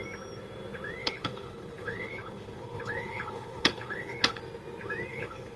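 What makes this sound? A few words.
fireworks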